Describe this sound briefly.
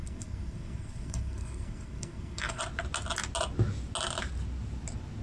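Small plastic building-brick pieces (SY Lego-compatible clone bricks) clicking as they are handled and pressed together: a faint click.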